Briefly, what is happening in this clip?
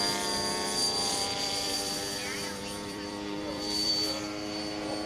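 Turbine engine of a large radio-controlled F-15 Eagle model jet, a steady high whine through its takeoff run and climb-out.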